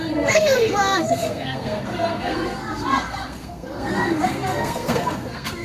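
Children's voices chattering and calling, with high, lively speech running on throughout and no clear words.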